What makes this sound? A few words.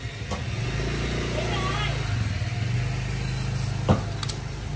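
street traffic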